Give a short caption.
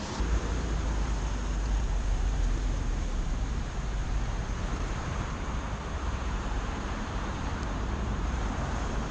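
Heavy rain pattering on the plastic bag wrapped around the camera.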